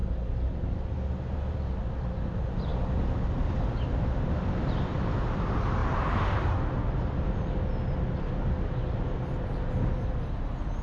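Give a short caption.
Car driving slowly on a city street: steady road and tyre noise over a low engine rumble.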